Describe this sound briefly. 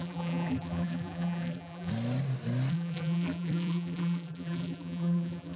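Suzuki Samurai off-roader's engine revved up and down in quick repeated bursts as it claws up a steep dirt slope.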